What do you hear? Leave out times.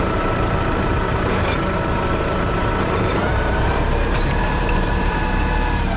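Tractor engine running steadily at idle.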